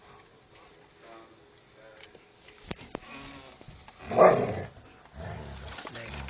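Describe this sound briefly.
Two husky-type dogs play-fighting, with scuffling and short dog vocal sounds through the romp.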